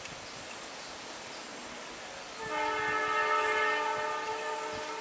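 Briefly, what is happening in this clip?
Diesel locomotive's multi-tone air horn.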